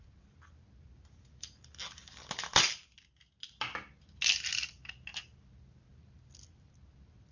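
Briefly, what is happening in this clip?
Hands handling small hard plastic objects, a toy airplane and oval plastic beads, making scattered clicks and rustles.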